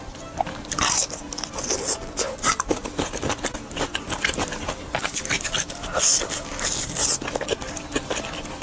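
Close-miked eating of spicy instant fire noodles: a loud slurp right at the start and another about a second in, then wet chewing with many small clicks, and more slurping near the end.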